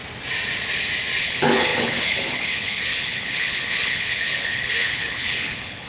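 Steady hiss of a commercial kitchen, with one ringing clank of steel cookware about one and a half seconds in.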